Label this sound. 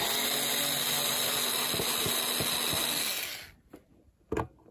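power drill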